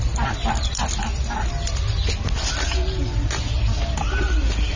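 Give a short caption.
Chickens clucking over a low steady rumble, with a few sharp clicks and knocks from vegetables being peeled and cut by hand.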